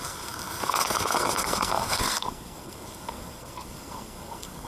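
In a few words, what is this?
rustling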